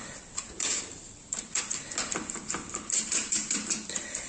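A metal utensil whisking eggs with chopped onion, tomato and green chilli in a plastic bowl, clicking against the bowl with each stroke. The strokes come quickly and evenly, about five a second, from about one and a half seconds in.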